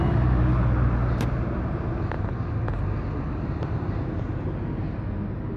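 Military propeller aircraft flying over in formation: a steady low engine drone that slowly grows quieter as they pass, with a few faint clicks and a brief sharp sound near the end.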